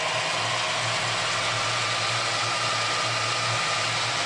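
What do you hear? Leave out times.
Clausing horizontal mill's variable-speed Reeves drive (motor, V-belts and variable-pitch pulleys) running, with a steady low hum under a whine.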